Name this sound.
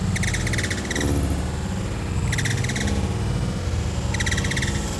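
animal call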